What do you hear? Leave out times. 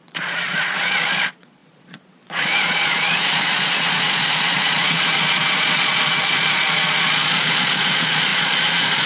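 Cordless drill drilling into a very hard screw set in the plastic handle of a cordless screwdriver, to drill off its head because it is too tight to unscrew. A short burst comes first.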